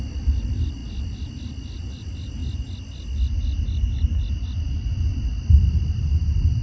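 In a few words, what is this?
thunder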